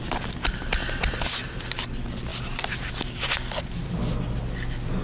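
Handling noise on the camera itself: irregular clicks, knocks and rubbing as it is gripped, moved and taken down, over a steady low hum.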